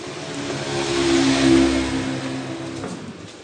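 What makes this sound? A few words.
vehicle engine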